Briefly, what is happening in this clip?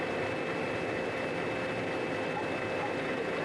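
Emergency vehicles idling at a crash scene: a steady engine rumble with a constant hum.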